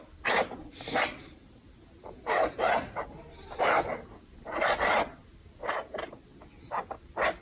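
A plastic paint scraper dragged through wet paint on canvas: a run of about fifteen short, irregular scraping swipes.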